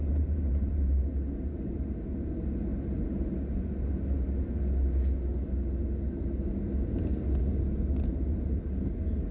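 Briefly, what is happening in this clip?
Steady low engine and road rumble of a moving car, heard from inside its cabin.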